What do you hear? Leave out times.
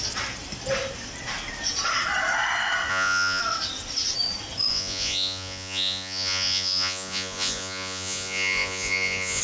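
Chickens clucking and a rooster crowing in the yard, with small birds chirping, faintly under quiet knife work.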